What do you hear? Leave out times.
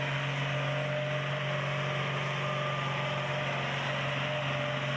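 Loud diesel tractor engine running steadily as the tractor hauls the weight sledge in a tractor pull.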